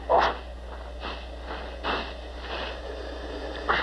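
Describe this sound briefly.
A fighter pilot's strained breathing and grunts under G, heard through the oxygen-mask microphone during aerial combat maneuvering.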